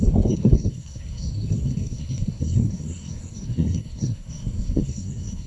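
Insects calling: a short high chirp repeating evenly about three times a second, with a fainter trilling below it, over a loud, uneven low rumble.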